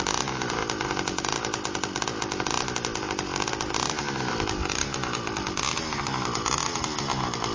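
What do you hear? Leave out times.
Two-stroke motorized-bicycle engine with a straight-pipe exhaust, started by pedaling on a newly wired standalone PW80 CDI and coil.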